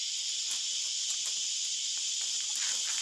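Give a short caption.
Steady high-pitched insect chorus. Over it come light scattered clicks and rustles of bamboo strips being bent and tucked into a woven basket.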